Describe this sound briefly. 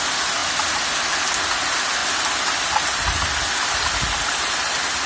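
Steady rain falling, an even hiss, with a few short low thuds now and then.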